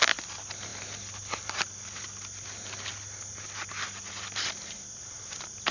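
Scattered clicks, scrapes and rustles of a broken deer shoulder blade being handled and pulled from its tape wrapping. The loudest is a short crackle just after the start. Under them runs a steady high drone of insects.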